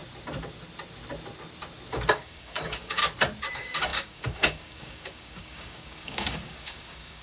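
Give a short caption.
Sewing machine stitching appliqué onto a towel.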